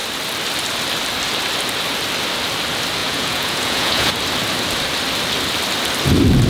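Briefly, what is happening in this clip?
Heavy rain pouring steadily.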